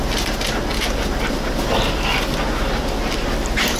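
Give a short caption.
Several dogs play-fighting at close range: a run of short scuffling and snapping noises.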